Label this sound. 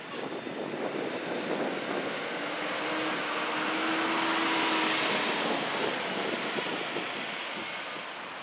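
traffic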